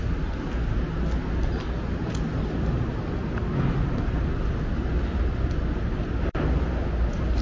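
Steady low rumble of city background noise, with a few faint clicks and a brief cut-out about six seconds in.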